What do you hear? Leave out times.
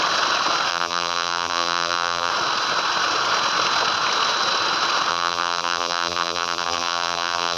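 Water gushing steadily from a tubewell's discharge pipe and splashing into a concrete tank, with a thin, steady high whine running beneath it.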